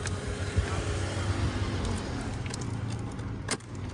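Small clicks and clinks of hand work fitting a car battery's terminal clamp, over a steady low rumble. One sharp click comes near the end.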